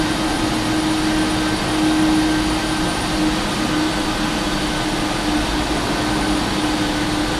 cologne, dom cathedral, construction
construction noise inside the dom cathedrale in the morning time
soundmap nrw - social ambiences and topographic field recordings
Deutschland, European Union